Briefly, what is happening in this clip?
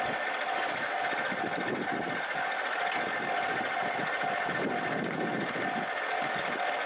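Japanese level-crossing warning bell ringing in a fast, even repeat while the barriers are down.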